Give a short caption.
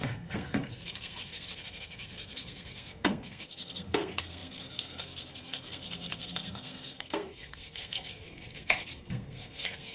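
Rusty steel axe head being scraped and scrubbed by hand in a steel bowl of water after a rust-remover soak: repeated rubbing and scraping strokes of metal on metal, with water sloshing.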